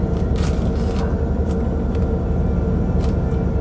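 Steady low hum of a car's engine idling, heard from inside the closed cabin, with a few faint clicks from a paper packet being handled.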